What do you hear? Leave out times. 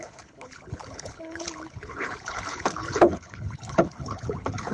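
Water splashing and sloshing as a swimmer moves and surfaces at the side of a small boat.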